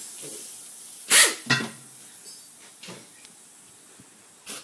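A loud, sharp knock about one and a half seconds in, then a few short aerosol hisses, as ether is sprayed inside the rim of a race slick before the bead is lit and seated.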